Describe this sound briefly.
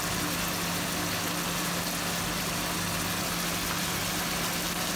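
A steady hum with a constant hiss, unchanging throughout, like a running motor or appliance.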